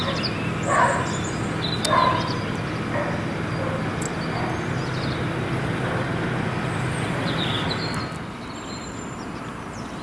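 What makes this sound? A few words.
hum and birds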